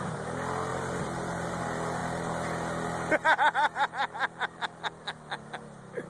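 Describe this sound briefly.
Kawasaki 750 ATV engine held at high revs, its pitch wavering as the quad churns through deep mud.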